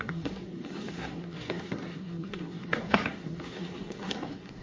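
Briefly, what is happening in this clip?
Large paper instruction sheet being opened out and handled.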